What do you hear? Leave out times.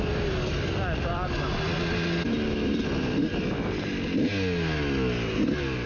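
Suzuki RM250 two-stroke dirt bike engine being ridden hard, its pitch climbing and dropping over and over as the throttle is worked and gears change.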